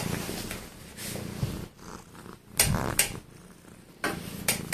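Domestic cat purring steadily close up while being stroked under the chin, with a few short brushing scrapes of fur against the microphone, the loudest about three seconds in.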